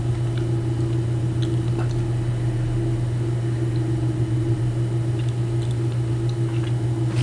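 Steady low electrical hum with light hiss, unchanging throughout, with a few faint ticks.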